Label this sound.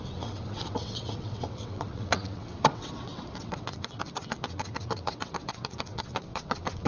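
wood tapping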